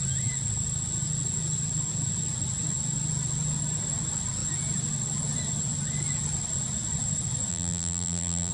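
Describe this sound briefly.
Steady outdoor ambience.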